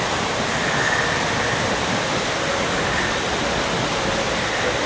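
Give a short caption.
Steady rushing noise of water falling in a waterfall, even and unbroken.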